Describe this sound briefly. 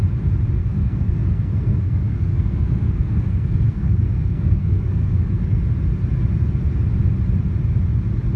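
Cabin noise of a Boeing 777-200ER on approach, heard from a window seat over the wing: a steady low rumble of the GE90 engines and rushing air past the extended flaps.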